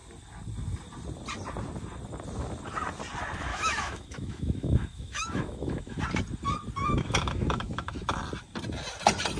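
Honda CRF450R dirt bike being rolled backwards off a pickup bed and down an aluminium loading ramp, its engine not running: scattered knocks and clanks from the wheels and ramp, with scuffing and low rumbling handling noise.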